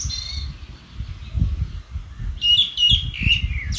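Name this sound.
songbird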